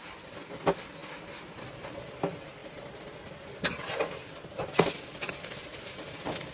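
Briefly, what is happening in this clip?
Paratha frying in oil on a steel tawa, with a steady sizzle, and short clicks and taps at irregular intervals as a wooden press is pushed and turned on it.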